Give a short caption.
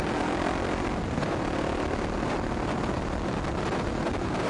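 2014 Honda Tornado's single-cylinder four-stroke engine running through an aftermarket exhaust while riding in town, with wind on the microphone.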